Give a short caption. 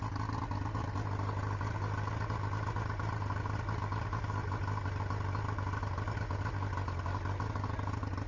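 Yamaha 115 hp two-stroke outboard running steadily on flush muffs.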